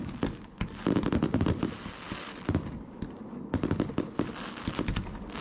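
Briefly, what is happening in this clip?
Fireworks going off in quick succession.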